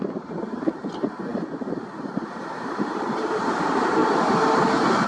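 Excavator with a vibratory pile hammer running. The machine noise grows louder from about halfway through, and a faint whine comes in near the end.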